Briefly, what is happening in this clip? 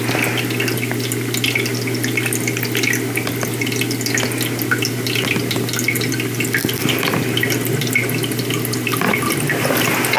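Water splashing and dripping in a red-eared slider turtle tank, many small drips and splashes over a steady low hum.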